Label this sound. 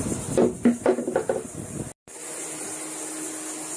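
plastic panel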